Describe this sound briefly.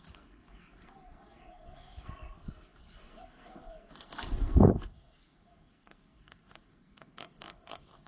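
Mynas at a bird table calling, in repeated bursts of fast harsh notes.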